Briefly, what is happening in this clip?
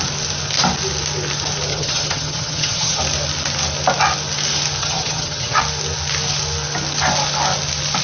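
Small dried omena fish sizzling as they fry in oil in a frying pan.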